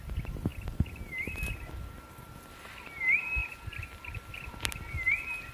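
A bird calling: a short whistled note that dips, rises and levels off, repeated about every two seconds, over a thin steady high tone. Faint rustling and crunching of elephants pulling up and chewing vegetation underneath, with one sharp click about four and a half seconds in.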